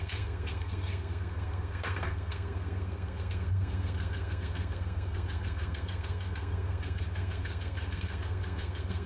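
A few scattered ticks, then a hand-twisted pepper grinder clicking rapidly and evenly for several seconds as it grinds pepper. A steady low hum runs underneath.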